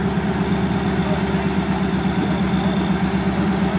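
Vehicle engine idling steadily with an even low throb.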